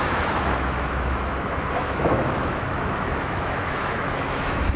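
Steady rushing noise of wind blowing across the microphone on an open rooftop, with no clear pitch or rhythm.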